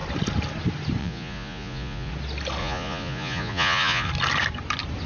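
Water pouring into an aluminium pot full of sea snails in their shells. About three and a half seconds in, a loud brief clatter of the shells knocking together as a hand mixes them in the pot.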